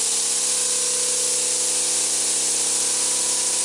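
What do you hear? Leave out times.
FICEP Valiant CNC beam line milling a steel beam flange with a spindle-driven cutter.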